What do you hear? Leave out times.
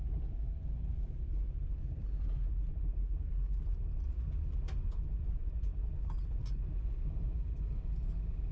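A car driving, heard from inside the cabin: a steady deep rumble of engine and tyres, partly on a gravel road.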